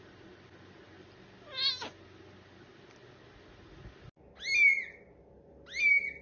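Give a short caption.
Newborn kitten mewing.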